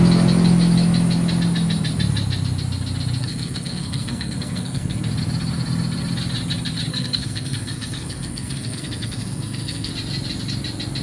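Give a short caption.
A motor vehicle passes by.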